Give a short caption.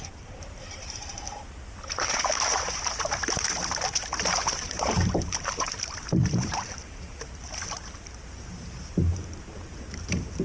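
Splashing and clatter as a hooked smallmouth bass is fought and lifted from the water beside a kayak.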